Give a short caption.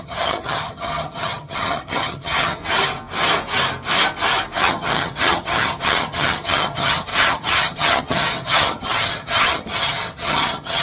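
Restored Stridsberg & Biörck PIO 275 P crosscut hand saw cutting through a wooden board held in a vise.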